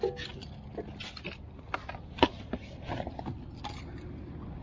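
Gear being handled and set down in a vehicle's back seat: a few sharp knocks and clicks with light rattling, over a steady low rumble.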